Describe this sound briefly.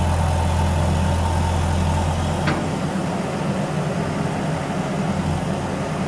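Kaiser S2-4 walking excavator's diesel engine running steadily as the machine drives slowly on its wheels.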